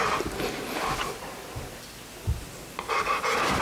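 Rottweiler panting in short, breathy strokes, heard near the start and again in the last second, with a quieter stretch between.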